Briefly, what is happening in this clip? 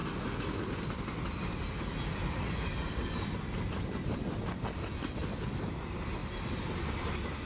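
Freight cars of a manifest train (boxcars and covered hoppers) rolling past close by: a loud, steady rumble of steel wheels on rail with rapid clicking over the joints, and a faint high squeal from the wheels coming and going.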